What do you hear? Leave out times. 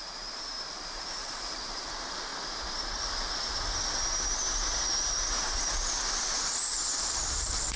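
Winda iFTN ground fountain firework spraying sparks with a hiss and a high whine that slowly climbs in pitch and grows louder.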